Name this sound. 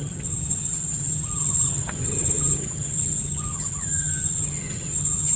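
birds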